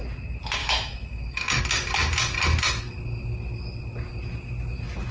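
Ceiling fan light-kit pull chain being pulled: the switch clicks and the chain rattles. There are two clicks about half a second in, then a quick run of clicks between about one and a half and two and a half seconds in, and the lights go off.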